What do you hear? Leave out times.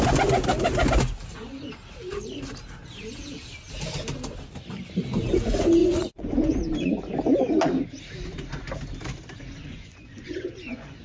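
A flock of white domestic high-flying pigeons (bazi wale kabootar) cooing.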